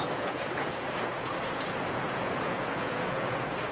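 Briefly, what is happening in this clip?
Demolition excavators at work: diesel engines running under a continuous crunching, clattering din of concrete being broken and rubble and steel scrap falling, with occasional squeals of metal.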